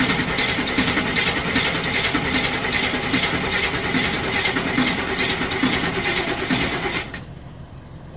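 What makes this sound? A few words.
engine starter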